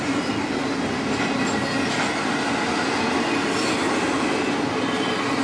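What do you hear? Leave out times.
Double-stack container train cars rolling past steadily, steel wheels on rail, with steady ringing tones over the rumble.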